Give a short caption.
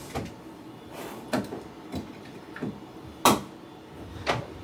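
Soft rustling and a string of short, sharp clicks as a hand strokes and scratches a cat's cheeks and chin against a fleece blanket.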